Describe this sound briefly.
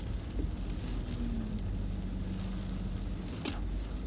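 Rain striking the windshield and roof of a moving car, with scattered sharper drop hits over a steady low rumble of tyres on wet road.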